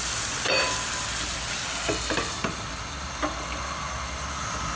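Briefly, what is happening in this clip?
Chopped tomatoes sizzling in hot oil in a frying pan while a wooden spoon stirs them, knocking against the pan several times.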